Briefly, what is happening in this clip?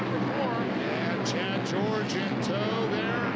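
UTV race engines running hard on a dirt track, the revs rising and falling as the side-by-sides race by.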